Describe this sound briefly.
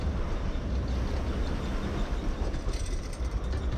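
Reverchon log flume boat floating along the water channel with rushing, splashing water.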